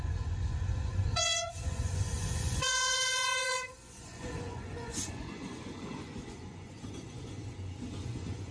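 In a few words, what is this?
freight train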